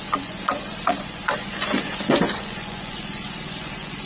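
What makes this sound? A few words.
insect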